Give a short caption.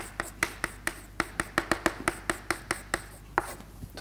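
Chalk writing on a blackboard.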